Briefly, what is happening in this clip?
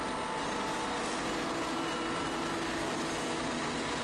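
Heavy machinery chopping maize: engines running steadily under load, with a steady whine that drifts a little in pitch.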